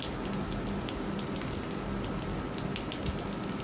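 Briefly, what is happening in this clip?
Pork fat faintly sizzling and spitting on a moo kata grill pan: scattered irregular ticks and pops over a steady low hum.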